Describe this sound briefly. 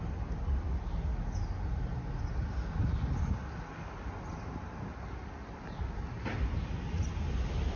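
Road traffic with a steady low engine rumble.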